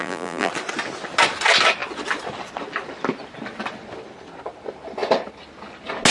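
Light clicks and knocks of a shooter settling behind the rifle, then a single loud shot from a 6.5x55 Carl Gustaf rifle about six seconds in, followed half a second later by a second short sharp crack and the report echoing away.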